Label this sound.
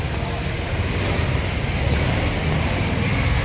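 outdoor ambience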